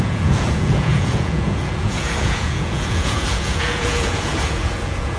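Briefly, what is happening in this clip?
Ride inside a steel-wheeled MF67 Paris Métro car as it gathers speed: a low rumble of wheels on rail.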